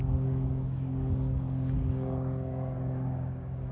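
A motor running steadily with a low, even hum.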